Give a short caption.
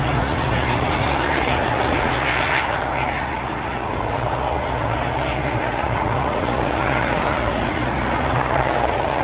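Airbus EC120B Colibri helicopter hover-taxiing low, its single turboshaft engine and rotors running with a steady, unbroken drone.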